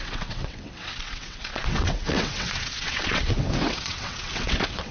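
Yellow-and-green kitchen sponge squeezed and scrunched in the hands close to the microphone, making irregular scratchy rustles.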